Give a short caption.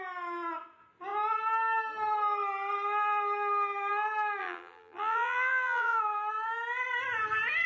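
Domestic cat yowling.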